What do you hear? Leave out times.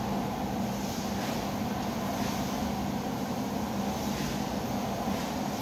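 Steady mechanical hum and noise of a large service garage, with a few light clinks of hand tools being worked in an engine bay.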